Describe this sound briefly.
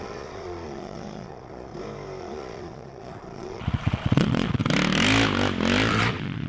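A Honda CRF450R's single-cylinder four-stroke engine idling.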